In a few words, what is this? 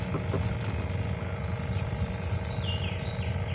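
fish handling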